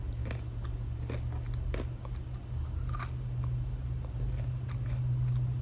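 A person chewing and biting into crunchy food close to the microphone: a few faint, short crunches, over a steady low electrical hum.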